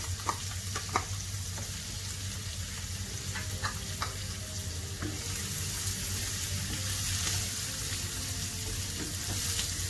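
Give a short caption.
Diced potatoes and chopped onion sizzling in sunflower oil in a frying pan, stirred with a wooden spatula.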